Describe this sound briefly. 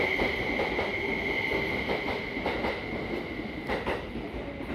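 Saphir Odoriko electric express train pulling out and gathering speed past the platform. A steady high whine runs under a lower tone that rises in pitch as it speeds up, with wheels clicking over rail joints. The sound builds.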